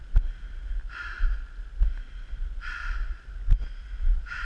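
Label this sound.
breathing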